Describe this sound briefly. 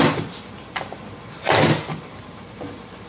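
Ingco S12 12-volt cordless impact driver driving a screw into plywood in short trigger bursts.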